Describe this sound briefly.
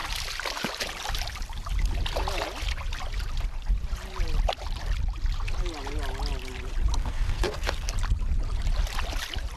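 Choppy river water slapping and splashing against the side of a small fishing boat, over a steady low rumble.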